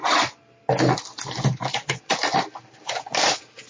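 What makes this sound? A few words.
card packs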